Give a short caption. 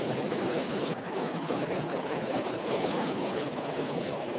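Steady wind rush on the microphone of a moving motorcycle, mixed with the noise of its engine and tyres on the road.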